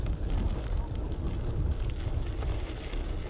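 Gravel bike riding over a rocky track: the tyres crunch and the bike rattles with many small knocks over a continuous low rumble.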